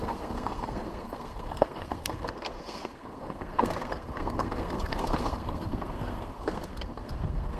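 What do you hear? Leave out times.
Mountain bike riding fast down rough dirt and rocky singletrack: tyres crunching over the ground, with constant rattling and knocks from the bike as it hits bumps, and wind rumbling on the microphone.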